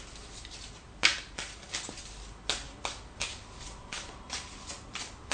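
Tarot cards being shuffled and drawn from the deck by hand: a string of sharp, uneven card snaps, a few a second, starting about half a second in.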